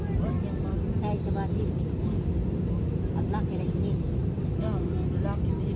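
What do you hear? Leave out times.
Airliner cabin noise in flight: a loud, steady, low rumble that never changes in level. Voices come and go over it.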